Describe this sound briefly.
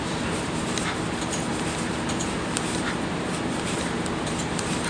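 Wooden double-pointed knitting needles clicking faintly and irregularly as stitches are knit in the round, over a steady low hum.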